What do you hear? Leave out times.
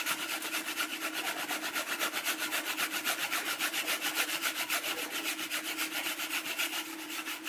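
Hand saw cutting through a pine block clamped in a vise, in rapid, even rasping strokes.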